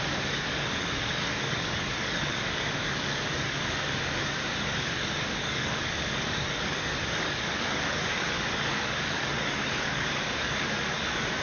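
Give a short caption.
WashTec SoftCare2 Pro rollover car wash running: a steady machine hum under the swish of its spinning foamed-polyethylene brushes and water spray.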